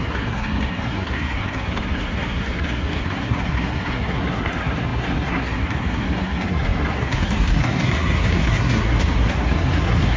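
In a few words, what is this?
machinery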